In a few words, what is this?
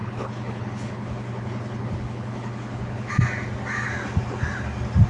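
bird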